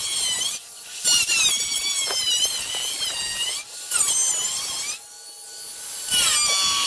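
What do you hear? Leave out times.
Corded angle grinder with a thin cut-off wheel cutting through the sheet metal of a truck fender. It gives a high-pitched whine whose pitch dips and recovers as the disc bites and is eased off.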